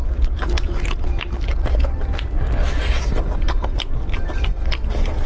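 Close-miked eating: chewing and biting meat off a bamboo skewer, heard as irregular sharp crackling clicks over a steady low rumble.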